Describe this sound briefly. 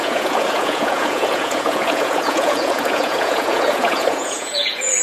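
Birds chirping over wind buffeting the microphone in an open safari jeep.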